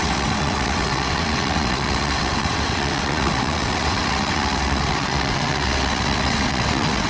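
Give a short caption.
Case 580 Super backhoe loader's diesel engine running steadily while the backhoe arm digs.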